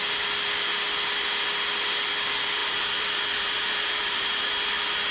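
Cordless drill running steadily, boring a hole through a fiberglass rebar stake under light pressure, with a steady high whine over the grinding of the bit.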